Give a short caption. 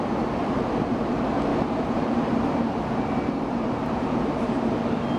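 Steady low hum of a train idling at a station platform, running evenly with no change.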